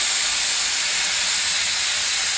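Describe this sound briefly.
CNC plasma cutting torch hissing steadily as it cuts through steel plate.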